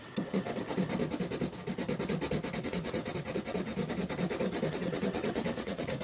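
Prismacolor colourless blender pencil rubbed over layered coloured pencil on paper: a faint, steady scratching of quick back-and-forth strokes as it blends the colours together.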